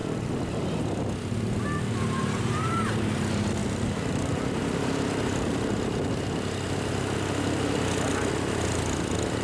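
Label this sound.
vehicle horn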